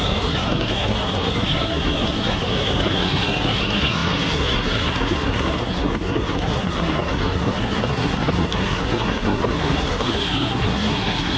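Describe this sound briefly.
Wind rushing over a motorcycle-mounted microphone at riding speed, mixed with the steady drone of motorcycle engines in a large group ride.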